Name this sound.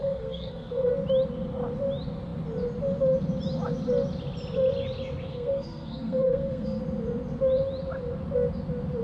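birds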